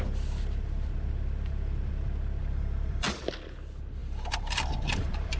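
A vehicle engine runs steadily at idle. About three seconds in comes a single sharp rifle shot. Near the end there are a few light metallic clicks.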